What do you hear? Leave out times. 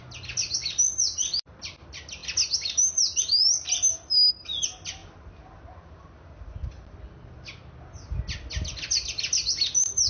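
Sayaca tanager singing: two bouts of fast, high, squeaky twittering with quick up-and-down slurred notes.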